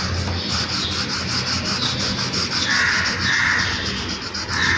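Blue colouring pencil scratching back and forth on a paper page, in quick even strokes about five or six times a second.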